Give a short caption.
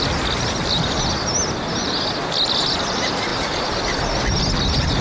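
Seaside ambience: a soft, steady wash of sea and wind that swells a little now and then, under constant high-pitched chirping.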